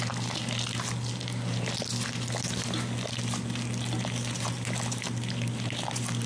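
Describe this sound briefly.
A hand mixing and squeezing wet flour dough in a bowl, making irregular soft squelching and crackling sounds throughout. A steady low hum lies underneath.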